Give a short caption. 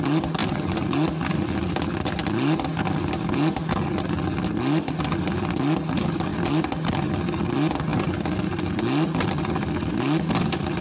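Mitsubishi Lancer Evolution turbocharged four-cylinder engines being revved hard through loud aftermarket exhausts.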